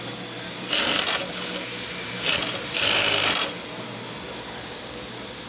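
Industrial sewing machine stitching a hem on towel fabric fed through a hemming folder, in three short bursts of stitching about a second in, around two and a half seconds in, and near the middle, with a steady low hum between them.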